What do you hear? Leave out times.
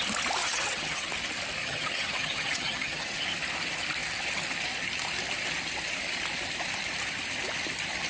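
Koi pond water trickling steadily, with a few brief splashes from koi feeding at the surface.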